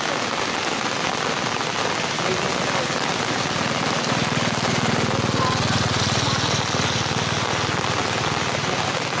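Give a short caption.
Steady hiss of rain falling.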